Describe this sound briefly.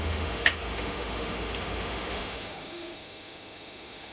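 Bandsaw running and cutting small strips of hardwood, the cutting noise rising and falling over a steady motor hum. Later a belt sander runs with a small hardwood piece held against its belt. The sound changes abruptly several times between cuts.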